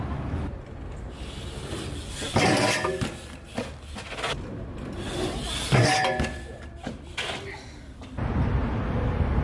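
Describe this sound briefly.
Steady low outdoor rumble.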